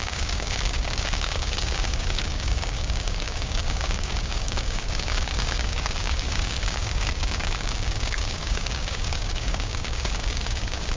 Soundscapes > Nature
Hail and Snow on Tent
This is a recording of a snowstorm from within a tent at base camp on Toubkal, Morocco. The equipment used was a pair of Primo EM272s slung from the washing line just below the ceiling of the tent and recorded into a Zoom F3. Recording made 13th - 14th May, around midnight. The intensity of the storm ebbs and flows with greatest intensity near the start. Other sounds heard are the wind flapping the walls of the tent and the roar of the nearby river in the Mizane Valley (Oued Rheraya). Voices heard are some noisy Lithuanians in a neighbouring camp. There are also occasional voices speaking Arabic. This was recorded during the night so I'm afraid I fell asleep during the recording and some of that is heard - I don't snore though. The picture shown is from the tent earlier in the day before the snowing started.
snow, weather, snowstorm, hailstones, campsite, tent